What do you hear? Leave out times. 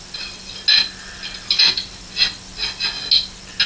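Light metallic clicks and taps, irregular and a dozen or so, from a hand tool driving M5 machine screws into a small steel bracket on a mill/drill table.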